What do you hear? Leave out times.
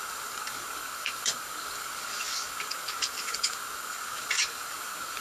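Scattered small clicks and taps of a Robin engine's recoil starter being put back together by hand, its pulley, pawls and housing knocking against each other.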